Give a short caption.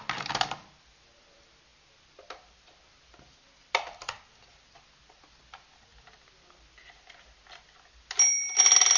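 Plastic clicks and handling as AA batteries are pressed into the battery compartment of an IKEA twin-bell alarm clock.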